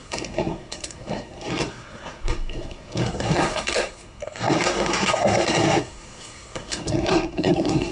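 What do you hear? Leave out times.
A steel rule scraping across the top of a mould flask to strike off loose casting sand, in a series of gritty strokes with small knocks and clatter between them.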